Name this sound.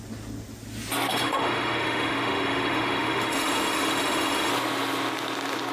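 boiling pot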